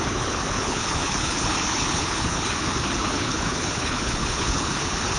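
Steady rushing of water pouring over a dam spillway, an even roar of falling water with no breaks.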